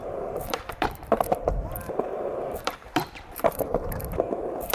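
Skateboard wheels rolling on concrete with a steady hum, broken by a dozen or so sharp wooden clacks of boards being popped and landed.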